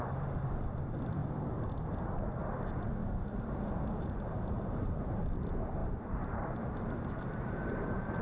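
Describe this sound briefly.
Jet engine noise of a FedEx Boeing 767-300 freighter's two GE CF6 turbofans landing.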